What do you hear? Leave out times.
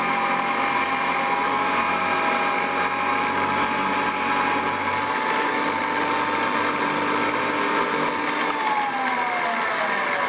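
Electric motor of a 1966 Powr-Kraft radial arm saw driving a bit on its 3450 RPM drill spindle, boring holes in wood.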